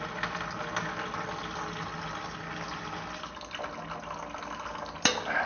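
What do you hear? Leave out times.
Water draining out of a drinking fountain's chiller coil and tank into a bucket, a low trickle with air sucking in at the top of the tubing as it empties.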